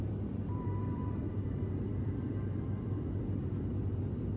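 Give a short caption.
Cabin drone of an ATR 72-600 in flight: a steady low hum from its six-bladed turboprop propellers under a wash of air noise.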